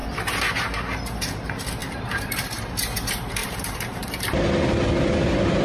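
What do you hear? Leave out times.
Light scattered taps and scratches from a small parrot perched on the plastic rim of a switched-off electric fan.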